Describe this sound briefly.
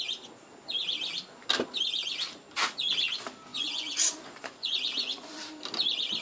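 A cuttlebone rubbed back and forth against wire mesh.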